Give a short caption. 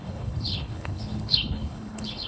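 A squirrel chewing and crunching a crispy sprouted almond close up, with fine crackly clicks.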